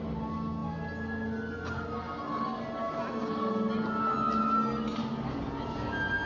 Ein studentisches Orchesters stimmt seine Instrumente. Es klingt.
Berlin, Deutschland, European Union